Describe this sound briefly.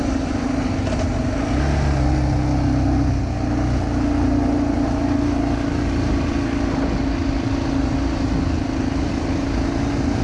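Car engine running steadily on a winding mountain road, with road and wind noise.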